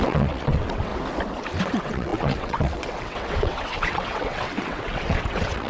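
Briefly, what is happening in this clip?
Sea water lapping and splashing against a sea kayak's hull and the nearby rocks, a steady wash of small irregular splashes, with wind buffeting the microphone.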